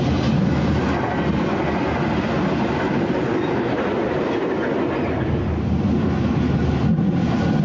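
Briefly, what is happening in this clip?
Five diesel locomotives running light as one consist (three EL class units, GM10 and 42103) pass close by, engines running, with wheels clacking over rail joints now and then.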